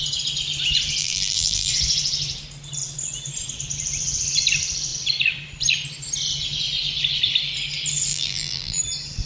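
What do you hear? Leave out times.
Pre-dawn woodland chorus of many songbirds singing at once, with high, overlapping phrases and trills that never pause. A faint low, steady hum runs underneath.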